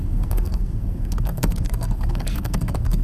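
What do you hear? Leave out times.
Computer keyboard typing.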